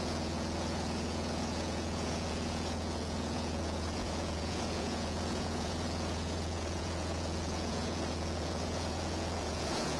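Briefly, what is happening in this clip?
Light aircraft's piston engine and propeller droning steadily in flight, heard from inside the cabin.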